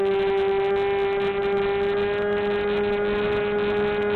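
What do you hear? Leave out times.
Aerobird 3 RC plane's electric motor and propeller, heard from a camera mounted on the wing. The whine winds down to a low hum.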